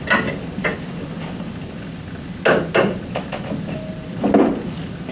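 Metal clanks and knocks of a wrench and socket working the bolts of a gasketed pipe flange, a few separate sharp hits with the loudest about four and a half seconds in.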